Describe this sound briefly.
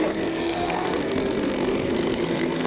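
Sport motorcycle engines accelerating hard: the pitch climbs and drops back several times as the bike shifts up through the gears, over steady road and wind rush.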